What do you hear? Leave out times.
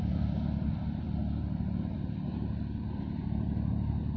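Steady low drone of marine diesel engines from a container ship and a pilot boat passing close by, holding several deep hum tones.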